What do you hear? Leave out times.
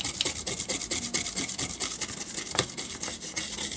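A brush scrubbing rapidly back and forth over a graphics card's circuit board, cleaning off grime with alcohol. The scrubbing runs on with a few brief pauses.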